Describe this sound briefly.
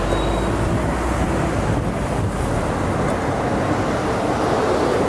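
Street traffic noise: motor vehicles running past on a city road as a steady rush.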